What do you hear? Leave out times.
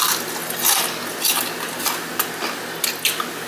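Close-up crunching and chewing of crispy breaded Popeyes fried chicken: irregular sharp crunches as the coating is bitten and chewed, with quieter chewing between them.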